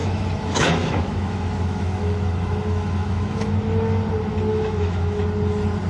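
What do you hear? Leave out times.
Hitachi crawler excavator's diesel engine running steadily under digging load, its hydraulics giving a wavering whine that comes and goes as the bucket works the hole.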